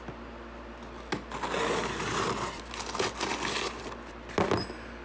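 A folding knife with a broken back spring and a loose blade slitting packing tape on a cardboard box, with a rasping cut about one and a half seconds in. Sharp clicks and knocks of the knife against the box run through it, the loudest near the end.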